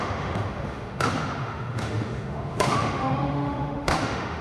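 Badminton rackets striking a shuttlecock in a rally: four sharp hits about a second and a half apart, each ringing on in the echo of a large gym hall.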